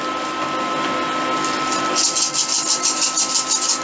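Coins clicking rapidly against one another, several clicks a second, as a handful is tidied into a stack, starting about halfway through. Under it runs the steady hum of a coin pusher machine.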